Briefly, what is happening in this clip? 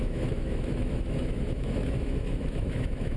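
Inside the cabin of a 2003 BMW 330i with the performance package at track speed: its inline-six engine pulls under load.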